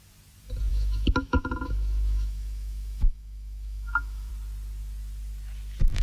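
Opening of an instrumental hip-hop beat: a low humming drone fades in with a few scattered clicks and short pitched tones, and near the end the full beat with drums comes in.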